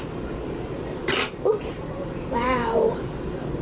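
Two sharp knocks about half a second apart, like dishes or a food container being handled at the table, then a short call that rises and falls in pitch.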